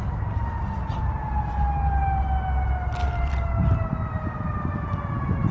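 A distant siren, its pitch falling slowly all the way through, over a low steady rumble of wind on the microphone.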